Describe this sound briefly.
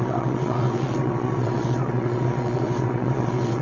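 Steady low mechanical hum with a few constant tones that hold unchanged.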